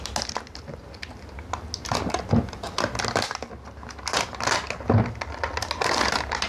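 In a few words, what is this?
plastic wrap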